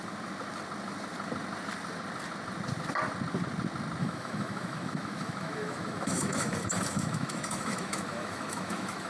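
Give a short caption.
Small back-loader garbage truck's engine idling steadily, with clatters and knocks of trash and a plastic wheeled bin being handled at the rear hopper.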